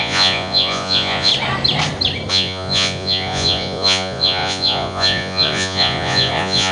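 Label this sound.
bird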